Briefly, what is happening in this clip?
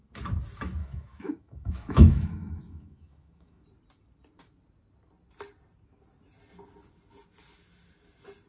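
Handling noises as sublimation paper is wrapped and taped onto a tumbler: rustling, taps and knocks.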